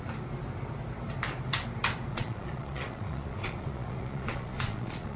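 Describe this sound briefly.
A deck of tarot cards being shuffled by hand, giving scattered soft clicks and taps as the cards slide and knock together.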